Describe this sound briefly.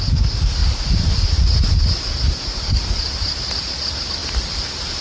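Steady high-pitched chorus of insects.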